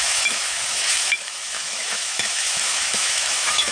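Sliced onions, ginger, garlic and green chillies sizzling in hot oil in a clay chatti pot while a steel ladle stirs them, with scattered light scrapes and taps of the ladle against the pot. The sizzle is loudest at first and eases a little about a second in.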